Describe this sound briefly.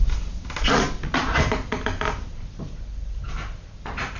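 Household handling sounds in a small room.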